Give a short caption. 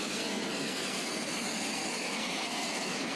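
Steady rushing hiss of heavy rain mixed with car tyres swishing past on a wet multi-lane avenue.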